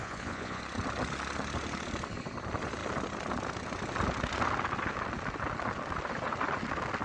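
Steady noise of a moving vehicle, engine and road noise with rushing air, swelling a little around the middle.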